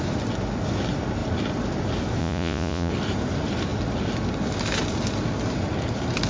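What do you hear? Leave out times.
Steady cabin noise inside a parked car with its engine idling: a low rumble under an even airy hiss.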